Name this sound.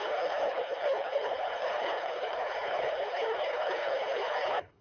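radio scanner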